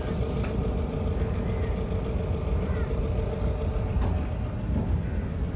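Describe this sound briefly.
Steady background rumble with a faint continuous hum and faint distant voices: outdoor crowd and machinery ambience.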